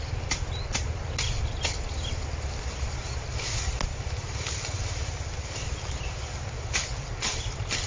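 Tall grass being cut by hand at a field edge: a series of sharp snips and snaps at irregular intervals, coming in clusters, with one much louder snap about halfway through. Faint bird chirps sound in the background.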